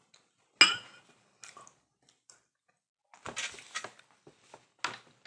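Ceramic tableware handled on a table: one sharp ringing clink about half a second in, a short scraping noise a little past halfway, and a lighter knock near the end.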